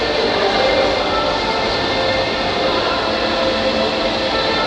Galaxy Shopping Center, Szczecin, Poland
Galaxy Shopping Center